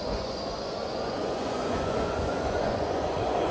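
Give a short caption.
Baltimore Metro SubwayLink heavy-rail train pulling out of a station.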